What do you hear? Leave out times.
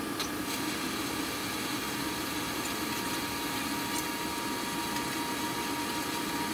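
A few light metal clinks and taps as a gloved hand works at a drive enclosure's top and conduit fittings.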